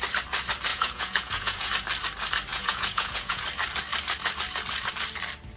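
Ice cubes rattling inside a stainless-steel cocktail shaker shaken hard by hand, a fast even clatter of about six strokes a second that stops shortly before the end.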